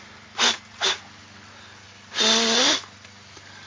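A person blowing breath into a sand mold cavity to clear loose sand: two short puffs about half a second and a second in, then a longer blow of about half a second a little past two seconds in.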